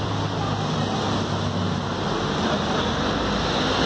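Steady rushing noise with a low hum from shawarma kitchen equipment.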